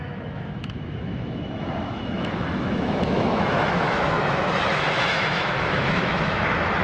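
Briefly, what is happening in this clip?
A Gulfstream G650ER business jet's Rolls-Royce BR725 turbofan engines at takeoff power as it rolls down the runway.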